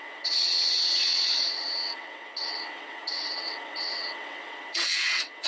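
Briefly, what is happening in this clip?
Woodturning gouge cutting a small piece of wood spinning on a lathe: a scraping hiss that comes and goes as the tool is pressed in and lifted off.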